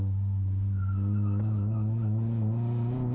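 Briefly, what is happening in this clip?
Toyota Vios race car's 1NZ four-cylinder engine running hard on track.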